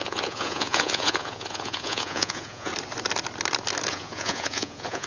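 Thin plastic bags crinkling and rustling irregularly as hands stuff and tuck them into a canvas bin as a liner.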